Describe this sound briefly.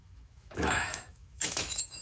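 Socket ratchet clicking as a motorcycle's rear axle nut is nipped up.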